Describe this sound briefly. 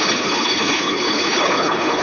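Kara circular sawmill line running with a steady mechanical din.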